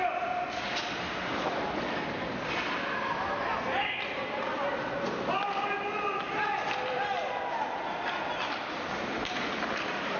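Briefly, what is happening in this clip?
Sounds of an ice hockey game in an arena: indistinct voices calling out throughout, with sharp knocks and slams of sticks and puck against the ice and boards.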